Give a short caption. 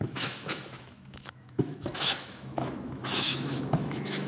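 Cardboard, foam packing and plastic wrap rustling and scraping as a packed box is opened by hand, in several short irregular bursts.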